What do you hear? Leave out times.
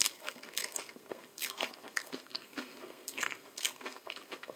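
Close-miked crunching and chewing of a flaky, chocolate-coated palmier carré puff pastry.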